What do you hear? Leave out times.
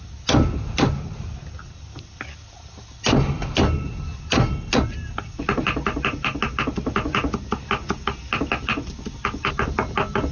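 Large knife chopping on a thick wooden chopping block, first a quick, even run of strokes mincing red chilies.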